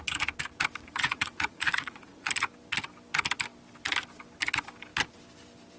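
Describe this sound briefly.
Typing on a computer keyboard.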